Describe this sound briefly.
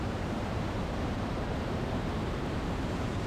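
Steady rushing of a nearby waterfall and stream, an even loud hiss of falling water.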